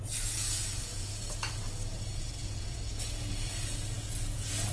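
Semolina and grated-vegetable batter sizzling as it is ladled onto a hot, oiled non-stick pan, in two spells with a single light click between them, over a steady low hum.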